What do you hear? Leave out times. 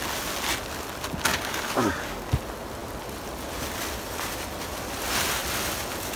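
Clear plastic sheeting crinkling and rustling as a person crawls out from under it and lifts it off a tarp shelter, with a few sharp crackles.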